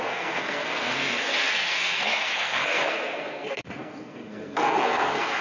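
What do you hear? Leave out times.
Indistinct voices echoing in a large sports hall, with a few sharp knocks as curling stocks (Eisstöcke) are thrown and strike other stocks on the lanes.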